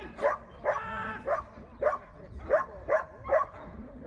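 Police-trained working dog barking at a decoy in a bite suit, short sharp barks repeated about two a second, as the dog guards the motionless helper in a KNPV bark-and-hold exercise.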